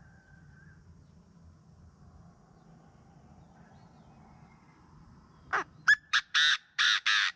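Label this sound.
francolin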